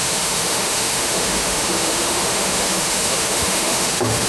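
Chicken frying in masala and oil in an aluminium pot, a steady sizzle, with a brief thump near the end.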